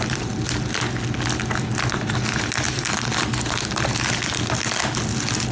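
White poly bubble mailer being torn open and pulled apart by hand: irregular crinkling and crackling of the plastic film, thickest and loudest about halfway through.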